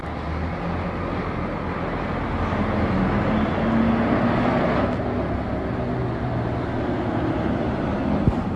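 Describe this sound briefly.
Diesel engines of a convoy of backhoe loaders and other heavy vehicles running as they drive along the street.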